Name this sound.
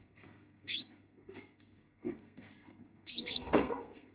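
sunbird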